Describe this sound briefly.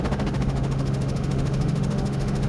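Helicopter engine and rotor running steadily, heard from inside the cabin as it lifts off and climbs away: a steady, loud low drone.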